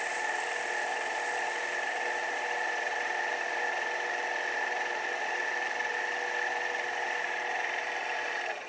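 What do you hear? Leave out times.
Mini lathe running steadily with a constant whine from its motor and gears while cutting an aluminum part.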